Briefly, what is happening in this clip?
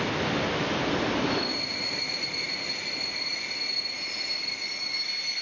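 EP2D electric multiple unit rolling into the platform with dense wheel-on-rail noise and one sharp clank.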